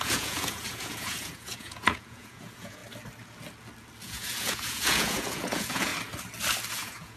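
Foam packing peanuts and plastic wrap rustling and shifting as hands work in a packed shipping box, in two long bouts with one sharp click between them.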